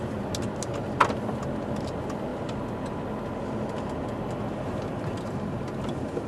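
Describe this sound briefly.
Steady, quiet drive noise inside the cabin of an Alfa Romeo 159 with the 1.9 JTDM four-cylinder turbodiesel.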